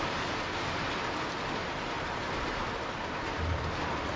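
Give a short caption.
Heavy rain falling steadily, a dense even hiss with no breaks.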